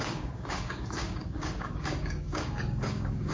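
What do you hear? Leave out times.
A man chewing a bite of raw green vegetable close to the microphone.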